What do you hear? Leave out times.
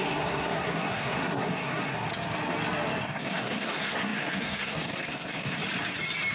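CAT 320D2 excavator working at land clearing: a steady engine and hydraulic drone with several held whining tones.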